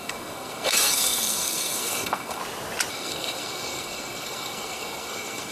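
A fishing cast with a spinning rod and reel: a sharp snap, then line hissing off the spool for about a second, and a sharp click about two seconds after the snap, as the reel's bail closes.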